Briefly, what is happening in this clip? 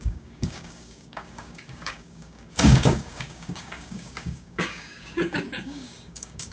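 A woman laughing in short bursts.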